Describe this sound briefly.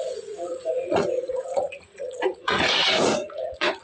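Metal spoon stirring a thick, wet beef curry in a pot: sloshing, squelching stirring with irregular scrapes and clinks of the spoon against the pot.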